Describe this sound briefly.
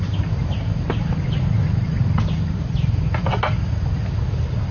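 Steady low rush of a fast-flowing flooded river, with a few sharp knocks of split-bamboo roof slats being set in place.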